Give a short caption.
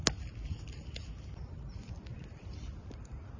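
Wood fire in an outdoor fire pit crackling.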